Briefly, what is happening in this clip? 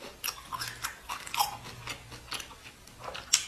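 Close-up eating of a round biscuit sandwich with a dark crumbly filling, heard through a clip-on microphone: bites and chewing that make a dense run of short, sharp crunches.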